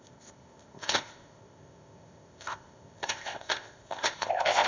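A few separate clicks, one about a second in and a cluster a little after halfway. Near the end they give way to a loud, fast, continuous clatter.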